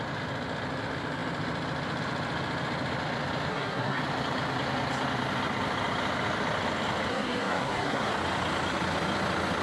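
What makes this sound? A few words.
truck engine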